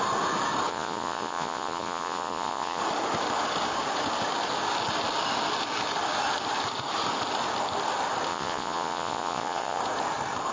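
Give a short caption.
Large-scale garden railway train running on its track, heard from aboard one of its cars: a steady rolling rattle of wheels on rail with rapid clicking, the clickety-clack of the moving cars.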